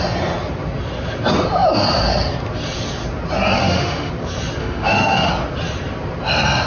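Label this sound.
human breathing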